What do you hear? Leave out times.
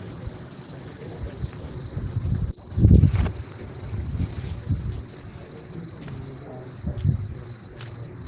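An insect trilling without pause at one high pitch.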